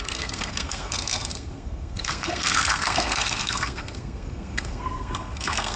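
Light, scattered plastic clicking and rattling from a small clear plastic handheld toy being handled and tilted, with a denser run of clicks around the middle.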